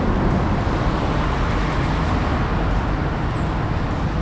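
Steady road traffic on a wet road: the continuous hiss of tyres and engines from passing cars and vans.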